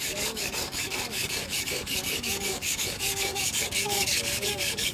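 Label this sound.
knife sharpening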